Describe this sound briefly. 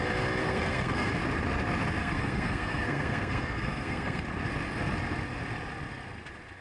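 Zongshen RX3 (Corven Touring 250) motorcycle's single-cylinder engine heard up close, revving up and easing off again and again as it picks its way through slow traffic, its pitch rising in repeated sweeps through the gears.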